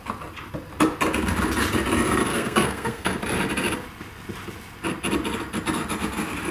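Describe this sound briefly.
Steel dividers scratching as they scribe an arc into the textured face of a film-faced plywood board, in long strokes that stop briefly a few times.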